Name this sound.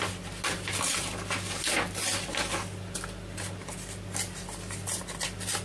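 paper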